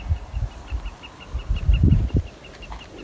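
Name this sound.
microphone handling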